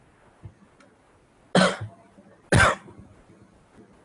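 A man coughs twice, two short loud coughs just under a second apart near the middle.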